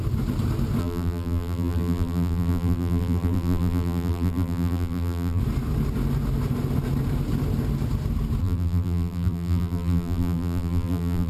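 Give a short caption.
V8 engine of a dirt-track modified stock car heard from inside the cockpit, running loud and steady under way.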